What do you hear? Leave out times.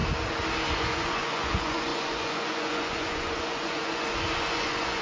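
Steady jet-engine hum from a Boeing 737-800 airliner on final approach.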